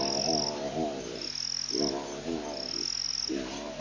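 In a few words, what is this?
animal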